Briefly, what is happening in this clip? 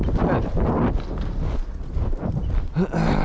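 Horses cantering on soft arena dirt: a steady rhythm of dull hoofbeats.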